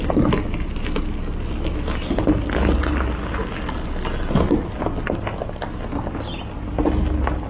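Tandem-axle dump trailer and pickup truck reversing slowly over gravel: tyres crunching and popping stones in irregular cracks, over the steady low run of the truck's engine.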